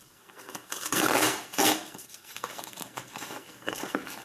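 Cardboard box of a French combat ration being torn open by hand, with a loud rip about a second in and a shorter one soon after, then smaller scratching and crinkling.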